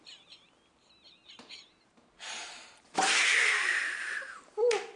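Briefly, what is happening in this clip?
People laughing.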